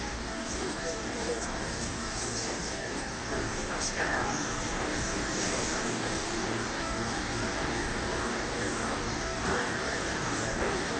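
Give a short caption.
Seibu 101-series electric train running past the platform, hauling new 40000-series cars: a steady rumble of wheels on rail with a faint steady hum.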